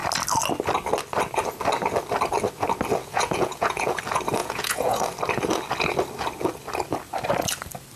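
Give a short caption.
Close-miked chewing and biting of octopus skewers.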